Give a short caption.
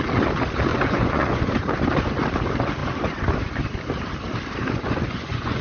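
Wind rushing over the microphone of a skier moving downhill, with skis hissing and scraping over packed, tracked snow.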